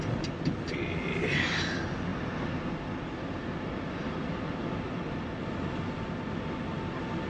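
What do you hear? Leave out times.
Steady engine and tyre noise inside a van's cabin as it drives slowly over block paving.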